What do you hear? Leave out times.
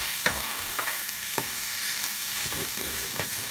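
Ground turkey frying in a pan with a steady sizzle while a wooden spoon stirs and scrapes through the meat, knocking against the pan now and then.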